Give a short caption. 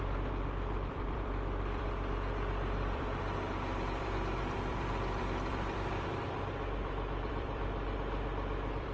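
Large farm tractor's diesel engine running steadily, its note shifting a few times.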